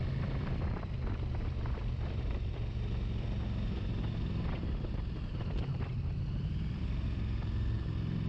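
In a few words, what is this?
motorcycle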